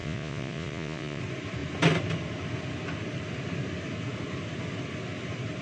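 Steady whooshing hum of a kitchen range hood extractor fan running over the stove, with one sharp knock about two seconds in.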